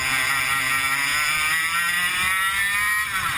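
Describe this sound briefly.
Onboard sound of a 100cc two-stroke racing kart engine running at race speed.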